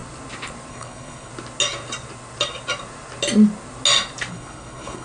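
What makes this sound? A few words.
fork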